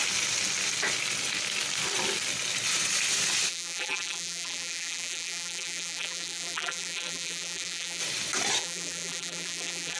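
Mashed boiled potato and green chillies sizzling in hot coconut oil in a metal kadai, stirred with a steel spoon. The spoon scrapes and clinks against the pan every second or two over a steady frying hiss.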